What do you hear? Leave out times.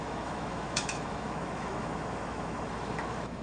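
A few light metallic clinks of a small stainless steel bowl and its utensil against a granite worktop as the bowl is handled and set aside.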